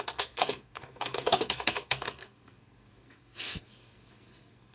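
Computer keyboard typing: a quick run of keystrokes for about two and a half seconds, then one more short sound about a second later.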